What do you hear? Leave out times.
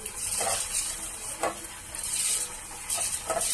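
Rice being tipped and scraped by hand out of a steel bowl into a steel pot of water, heard as a string of short, irregular wet swishes and scrapes with light knocks of metal on metal.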